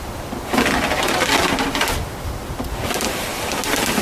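Plastic squeegee being worked firmly over a wet vinyl sign on a trailer door: two passes of faint scraping with small clicks in them, pressing out the application fluid.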